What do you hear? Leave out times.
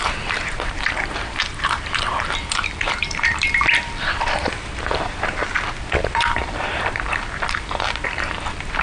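Panipuri (crisp fried puri shells) being bitten and chewed close to the microphone: crackly crunching and chewing throughout.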